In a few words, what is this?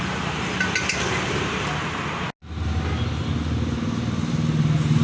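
traffic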